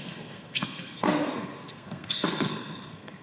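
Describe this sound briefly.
Tennis rally on a hard court.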